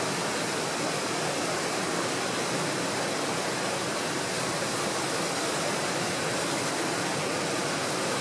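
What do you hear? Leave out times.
Steady rushing roar of fast tidal rapids, whitewater pouring over large standing waves at peak flow of a big tidal exchange.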